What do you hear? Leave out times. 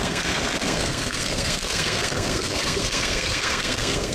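Electric mountain bike descending a muddy forest trail: continuous tyre and riding noise with frequent knocks and rattles from the bike over bumps.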